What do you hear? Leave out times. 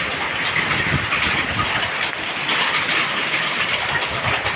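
Heavy hail pelting down: a dense, steady clatter of many small hailstone impacts over a loud hiss of falling hail and rain.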